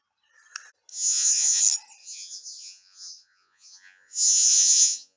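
Birds singing: a high buzzy trill comes twice, about three seconds apart, with softer scattered chirps between.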